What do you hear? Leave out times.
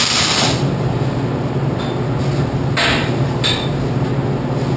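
MIG welding arc crackling in short bursts as steel rods are tack-welded to a pipe frame.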